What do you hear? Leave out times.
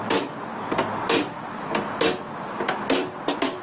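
Cooper's hammer striking a steel hoop driver set on a whisky barrel's metal hoop, driving the hoop down to tighten the staves: quick runs of sharp metal strikes.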